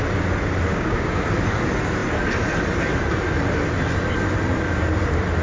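Steady low rumble of outdoor city background noise, with no distinct events.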